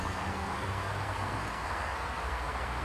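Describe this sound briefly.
VT628 diesel railcar approaching, its engine giving a low, steady hum that grows slowly louder as it nears.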